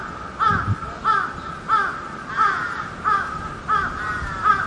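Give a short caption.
Bird calls.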